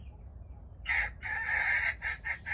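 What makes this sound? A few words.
chicken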